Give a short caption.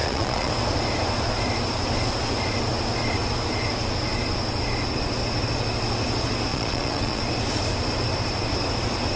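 Night-time insect ambience: a steady high-pitched drone of crickets.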